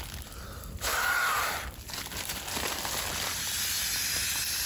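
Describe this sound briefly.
Sleeping-pad pump sack pushing air into an inflatable pad.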